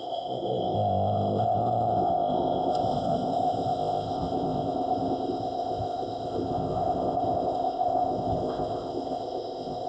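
Underwater sound picked up by a camera in its housing: a steady, muffled wash of water noise with several constant tones running through it, a low rumble swelling briefly about a second in.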